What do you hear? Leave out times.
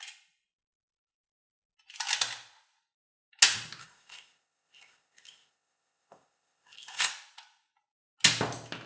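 Spring-loaded plastic toy guns being cocked and fired.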